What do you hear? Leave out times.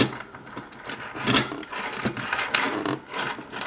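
Irregular clicks, clinks and knocks of keys on a key ring and the housing of an FCI MS2 fire alarm pull station being handled as it is unlocked with its key and worked open.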